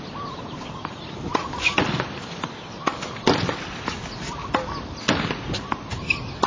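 Tennis racket striking balls and balls bouncing on a hard court during forehand practice. The sharp pops come mostly in pairs about half a second apart, a pair every second and a half or so.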